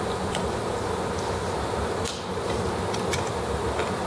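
Small metal clicks of a hex key working the head bolts of an ET8 model engine, with one sharp click about two seconds in, over a steady background hum.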